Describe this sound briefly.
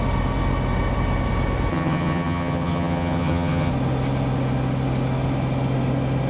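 John Deere 2032R compact tractor's three-cylinder diesel running under load while its 60-inch front snowblower throws snow.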